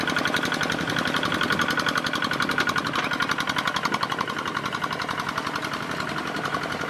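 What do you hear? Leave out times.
Kubota RT140 walking tractor's single-cylinder diesel engine running hard under load with a rapid knocking beat as its cage wheels drive through a flooded paddy.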